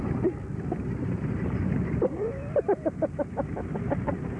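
Steady low rumble of tractor engines running at a tractor pull. Short voice sounds come through around the middle.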